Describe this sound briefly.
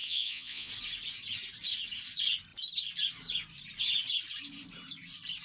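Budgerigars chirping and twittering without a break, a dense, rapid, high-pitched chatter.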